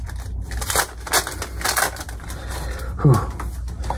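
Foil wrapper of a Pokémon TCG booster pack crinkling and tearing as it is opened, with a few sharp crackles about one and two seconds in.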